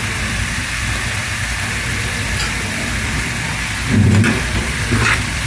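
Diced pork, liver and cut green beans sizzling steadily in a nonstick frying pan. Near the end there is a dull bump and a couple of sharp knocks of a spatula on the pan as the food is stirred.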